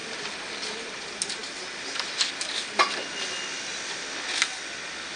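Courtroom room noise: a steady hubbub with a faint murmur of voices, broken by a few sharp clicks or knocks, the loudest about two and a half seconds in.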